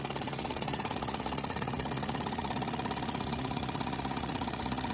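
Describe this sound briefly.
Pneumatic jackhammer with a chisel point hammering steadily into a concrete slab, a continuous stream of rapid blows.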